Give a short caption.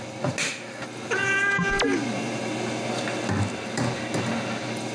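A hairless cat meowing in distress while being bathed.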